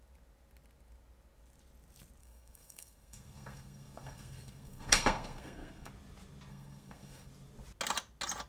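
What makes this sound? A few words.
hand tool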